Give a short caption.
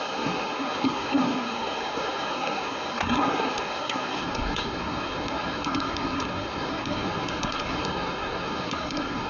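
Creek running steadily.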